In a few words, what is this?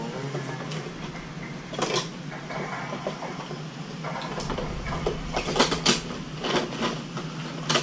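handling noise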